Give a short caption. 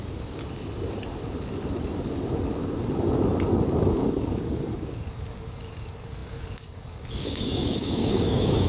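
Wood campfire burning, with scattered sharp crackles and pops and two longer, louder rushing swells.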